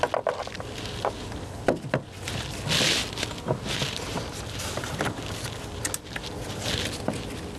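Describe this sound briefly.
Sharp clicks and clacks of an AC dye-injector tool's quick-connect coupler being handled and snapped onto a truck's low-side AC service port.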